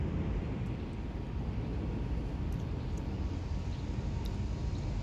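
Steady low rumble of wind buffeting the phone's microphone as a storm front approaches.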